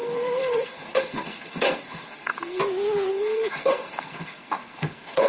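A Boston terrier giving two drawn-out whining yowls, each about a second long and rising slightly in pitch. Between and after them come a few sharp knocks, the loudest near the end.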